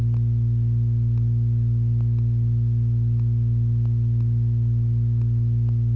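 Loud steady electrical hum from the microphone and recording chain: a low buzz near 120 Hz with a ladder of higher overtones, holding level without change. Faint clicks tick through it about twice a second.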